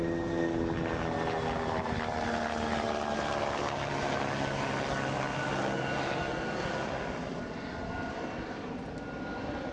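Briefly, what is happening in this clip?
Helicopter flying low overhead, its engine and rotor sound loud and steady.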